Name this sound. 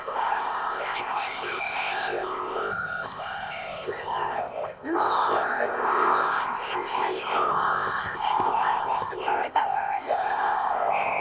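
whistle and shouting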